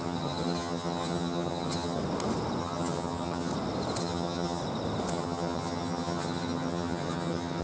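Insects chirping in short repeated trills over a steady low background noise, with faint clicks now and then.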